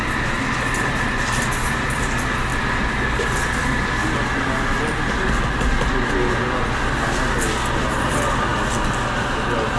The best thing about being adult is drinking chocolate for breakfast.